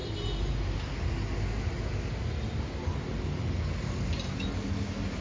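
Steady low rumble of engines or road traffic, with a brief light metallic clink of hand tools near the end.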